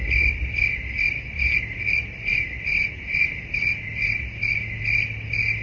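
Crickets chirping in a very even rhythm, a little over two chirps a second, with a steady low hum underneath.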